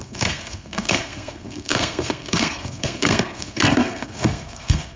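Packing tape ripped off a cardboard shipping box in a series of short, sharp tears as the box top is pulled open.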